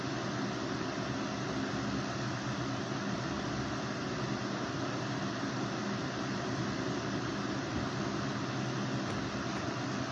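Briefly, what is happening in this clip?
Steady background hum with hiss, unchanging throughout: a machine such as a fan or air conditioner running in the room.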